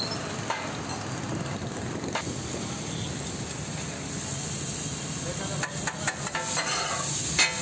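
Fish katakat being cooked on a large flat tawa griddle: the fish sizzles as a metal spatula stirs and chops it. Several sharp metal clacks on the griddle come in quick succession near the end.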